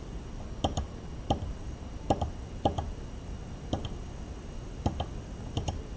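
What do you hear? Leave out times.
Small tactile pushbuttons on a breadboard being pressed: about ten short, sharp clicks, unevenly spaced, some in quick pairs.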